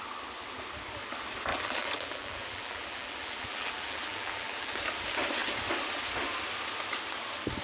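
Light taps and rustles of a hand touching the gravel and moss top-dressing of a bonsai pot, over a steady background hiss. The sharpest knock comes about one and a half seconds in, and a few smaller ones fall near the end.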